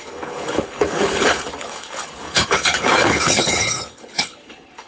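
Metal tubes of a flat-packed rolling clothes rack clinking and clattering against each other as the parts are handled, with the busiest clatter and a brief metallic ring about two and a half seconds in.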